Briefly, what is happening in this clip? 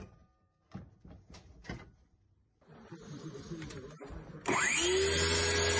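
DeWalt DCS570 brushless cordless circular saw motor, powered through a wire bypass across its failed switch.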